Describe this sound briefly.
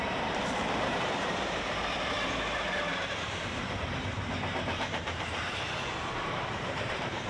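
CN double-stack intermodal freight train at about 49 mph.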